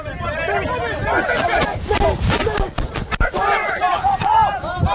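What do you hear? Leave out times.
Rugby players shouting to each other across the pitch, voices rising and falling throughout.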